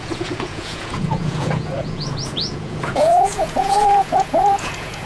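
Chickens calling: a run of four short pitched notes about halfway through, just after three quick high chirps.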